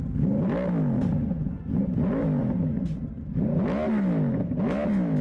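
2014 Yamaha R1's crossplane inline-four with a TOCE exhaust, revved at a standstill: a series of quick throttle blips, each pitch rising and falling back to idle.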